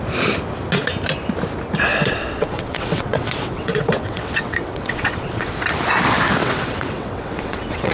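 Small wood fire crackling in a metal twig stove, with irregular sharp pops and ticks, while a metal cook pot and its lid clink and knock, loudest about half a second in. A brief rustle of clothing comes about five and a half seconds in.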